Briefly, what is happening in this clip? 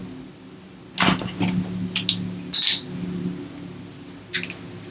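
Small craft gems and paper pieces handled on a cutting mat: a few light, scattered taps and clicks as gems are picked up and set in place.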